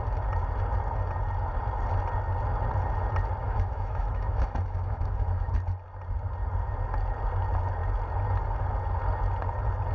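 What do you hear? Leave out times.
Steady wind buffeting and riding rumble on a handlebar-mounted GoPro's microphone as a bicycle rolls along a paved path, with a few sharp clicks from bumps and rattles.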